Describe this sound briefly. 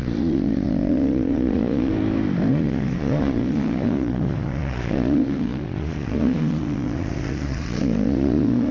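Motocross dirt bike engine under race throttle, heard close from the rider's onboard camera.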